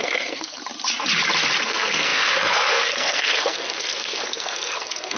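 Soaked rice and water poured from a metal pot into a stainless-steel colander, water splashing and trickling through the holes. The pour swells a little after a second in and eases off after a few seconds.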